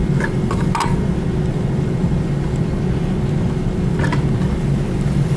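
Steady low room hum, with a few light clicks and knocks: a quick cluster around half a second in and another single knock about four seconds in.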